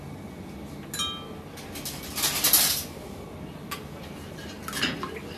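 Spoon clinking and scraping against a pan while stirring milk heating on a gas stove: a ringing clink about half a second in, a louder scrape around the middle, then a few light taps.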